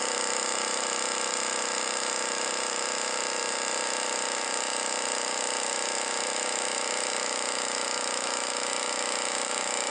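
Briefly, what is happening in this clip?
A vintage Italian Z-motor compressed-air model engine running steadily on a 75 psi air charge, spinning a 7-inch propeller: an even whirring hum made of several steady tones.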